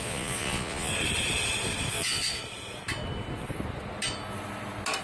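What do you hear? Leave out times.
Small metal clicks and rattles from the steel pull rod and ball joint being fitted to an industrial sewing machine's foot pedal, about half a dozen sharp clicks spread through, over a low rustle of hands and handling.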